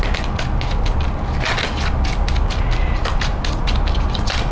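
An oracle card deck being shuffled by hand: a run of irregular crisp clicks and snaps of the cards.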